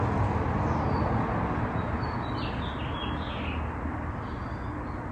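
Steady low background hum with a few faint, high bird chirps around the middle.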